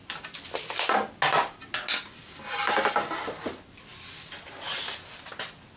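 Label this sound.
miter saw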